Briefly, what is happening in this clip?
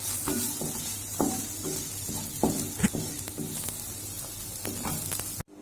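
Paneer cubes sizzling in a nonstick frying pan while a spatula stirs and tosses them, with a steady hiss of frying and irregular taps and scrapes of the spatula against the pan.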